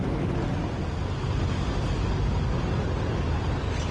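Steady low rumble of outdoor city background noise: distant road traffic.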